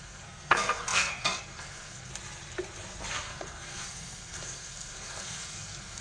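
A spatula clattering and scraping against a kadhai while vermicelli is stirred in boiling sugared water, with a steady bubbling underneath. The loudest clatter comes about half a second in, followed by a few lighter knocks.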